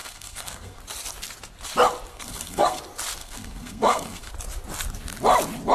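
A dog barking: about six sharp barks spread over the second half, the last few coming close together.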